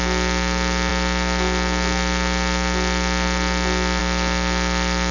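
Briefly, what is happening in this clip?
Loud, steady electrical mains hum and buzz in the sound system, a low drone with a stack of overtones that does not change.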